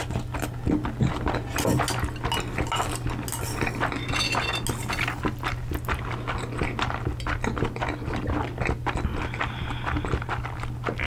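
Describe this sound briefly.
Close-miked eating sounds: spicy instant noodles slurped and chewed, with chopsticks clicking against ceramic bowls and a metal baking tray in frequent short knocks.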